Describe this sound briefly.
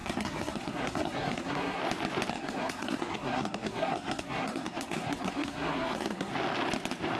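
Fireworks display.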